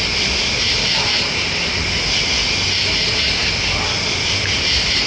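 Night chorus of crickets and other insects: a dense, high-pitched trilling that swells in short pulses about every two seconds.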